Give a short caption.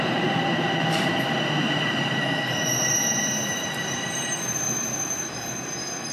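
Bombardier Toronto Rocket subway train rumbling and braking into a station, with steady high-pitched whines over the wheel noise. The sound fades gradually as the train slows to a stop.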